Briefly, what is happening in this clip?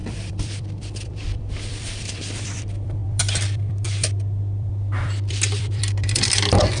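Handling noises in a kitchen: scattered light clicks, knocks and short rustles.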